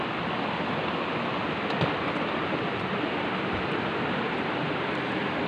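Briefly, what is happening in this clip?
Steady rush of flowing water from a forest stream, an even, unbroken hiss.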